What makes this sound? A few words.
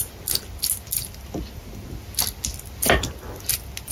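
clicks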